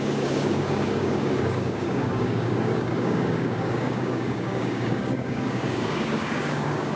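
Bashan 250 quad bike's engine running steadily under way, with wind and tyre noise.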